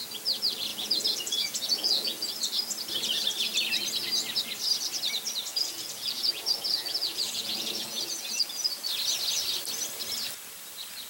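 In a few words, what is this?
songbird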